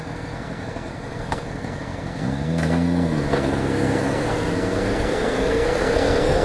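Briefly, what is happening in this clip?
KTM 990 Super Duke's V-twin idling steadily while stopped.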